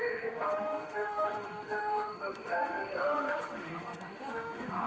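A voice, or voices, singing long held notes at moderate level, heard at some distance.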